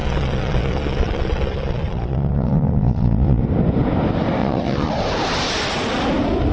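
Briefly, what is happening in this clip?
Low-flying military aircraft.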